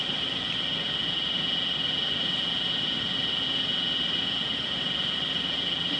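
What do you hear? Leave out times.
A steady high-pitched drone that holds one level throughout, with no distinct events over it.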